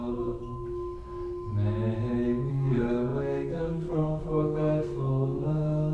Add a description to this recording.
Part two of the formal tea meditation. After a short period of sitting meditation, Brother Phap Xa leads an incense offering, touching the earth (prostrations) and is joined in the refrains by participants. The participants bow to each other as a mark of gratitude repeating inwardly the line: A lotus to you, Buddha to be. Brother Phap Lich then prepares the tea and participants pass the cups around the group, bowing before receiving the tea. (Sennheiser 8020s either side of a Jecklin Disk on SD MixPre6)